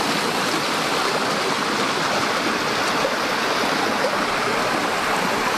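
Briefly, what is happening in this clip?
Small rocky mountain stream running over a riffle and a short cascade: a steady rush of water.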